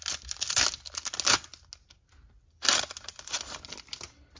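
Foil wrapper of a Bowman baseball card pack being torn open and crinkled. There are two spells of crinkling: one at the start lasting under two seconds, and another about two and a half seconds in.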